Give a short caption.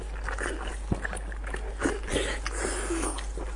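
Two people biting and chewing soft blood sausage coated in spicy sauce: close-up wet smacking and squelching with many small clicks.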